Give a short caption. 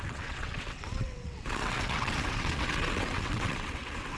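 Mountain bike descending a rough dirt trail.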